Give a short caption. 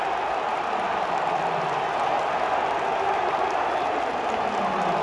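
Large football stadium crowd cheering and shouting after a home goal.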